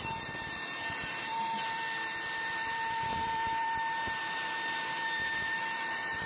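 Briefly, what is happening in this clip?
A60L CNC router spindle running with a steady high whine as its bit mills a clear plastic sheet, over a steady hiss.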